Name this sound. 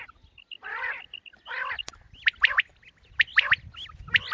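quail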